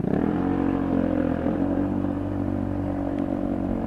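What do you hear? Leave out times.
The rider's own motorcycle engine running low and quiet.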